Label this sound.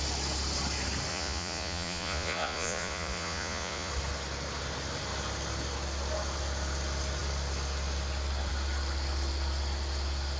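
truck engine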